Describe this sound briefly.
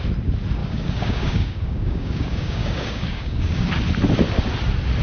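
Wind buffeting the microphone and water rushing past the hull of a sailboat under way, in pulsing gusts.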